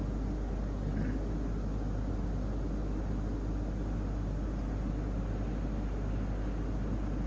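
A steady low hum over an even hiss, unchanging throughout, with no other distinct sounds.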